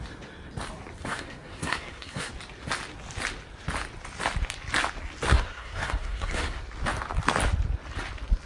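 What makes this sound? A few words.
footsteps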